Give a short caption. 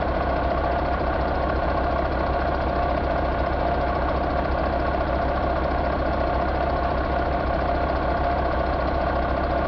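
Mack MP8 inline-six diesel engine running steadily at an even speed on an engine run stand, with no revving.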